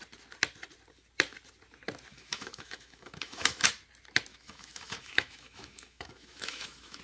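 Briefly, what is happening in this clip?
Toy packaging being torn and crinkled by hand as the toy is pulled out of its box: irregular crackles and sharp snaps.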